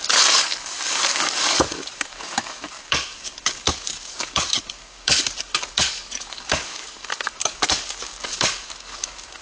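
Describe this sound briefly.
Wood being chopped with a hand tool.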